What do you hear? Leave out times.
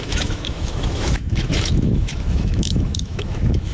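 Wind buffeting the microphone of a camera on a moving bicycle, a steady low rumble, with scattered clicks and knocks from the bike rattling over the paved path.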